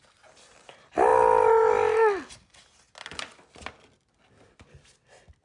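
A child's voice holding one long, loud vocal sound for about a second, its pitch dropping at the end, followed by the soft rustle and flutter of comic-book pages being flipped by hand.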